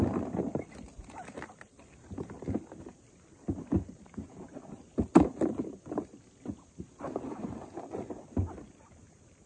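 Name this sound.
duck splashing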